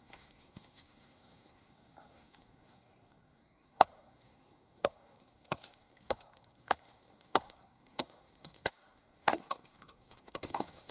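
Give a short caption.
A wooden baton knocking on the spine of a Cold Steel Recon Scout knife, driving the blade down through a log to split it: sharp, irregular knocks, some in quick runs, with pauses between.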